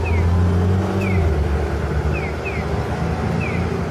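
Japanese pedestrian-crossing audible signal giving its chirping 'piyo' walk tone: short falling chirps alternating single and double ('piyo … piyo-piyo') about every 1.2 s, the cross-calling pattern between the speakers at the two ends of the crossing. Road traffic rumbles underneath, loudest in the first second and a half as a vehicle passes.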